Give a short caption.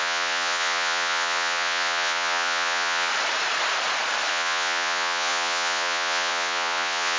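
Steady rushing of a forest stream, an even wash of water noise.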